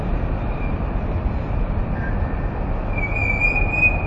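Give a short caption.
Wind rush on the microphone and road noise from riding a motorbike or scooter through city traffic, a dense steady rumble.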